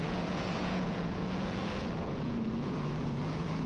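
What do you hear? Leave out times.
Chevrolet V8 engine of a dirt modified race car running hard at racing speed, heard from inside the cockpit.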